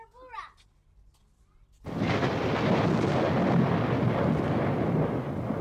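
A loud, steady rushing and rumbling noise, heaviest in the low range, starts suddenly about two seconds in and holds without a beat or pitch, following a brief spoken word or two.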